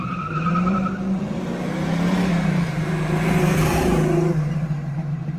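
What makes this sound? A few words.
car engine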